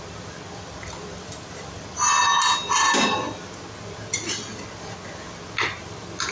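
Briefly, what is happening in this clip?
Carrot oil squeezed from a plastic nozzle bottle into a metal measuring spoon.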